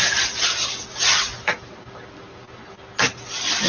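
A bag rustling as braiding bobbins (tama) are taken out of it. The rustling goes for about a second and a half, then stops. A sharp knock comes a little after three seconds in, and the rustling starts again near the end.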